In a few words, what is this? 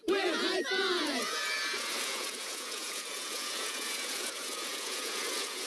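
children's crowd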